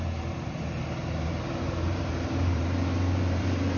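Diesel engine of a Hino 300-series dump truck running as the truck drives slowly past, with its note rising a little in the second half as it pulls.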